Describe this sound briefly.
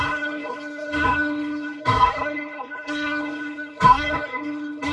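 A church's middle bell swinging in its tower.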